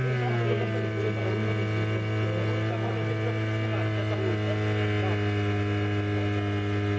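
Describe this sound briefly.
Portable fire pump's petrol engine running at high speed under load, pumping water to the hose lines.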